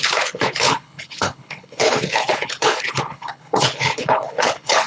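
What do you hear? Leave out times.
Hockey card packs being torn open by hand, their wrappers crinkling and tearing in a string of irregular rustles.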